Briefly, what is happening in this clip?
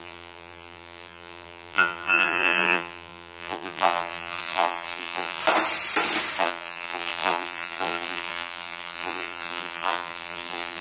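Gongura and spinach leaves with tempering frying in oil in a non-stick kadai, sizzling steadily, while a steel spoon stirs them and clicks and scrapes against the pan.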